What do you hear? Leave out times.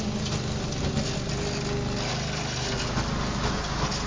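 Lawn mower engine running steadily while mowing, with scattered short clicks over the engine note.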